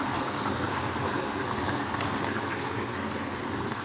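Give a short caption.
Liquid bubbling steadily in a pan on the stove, slowly growing quieter.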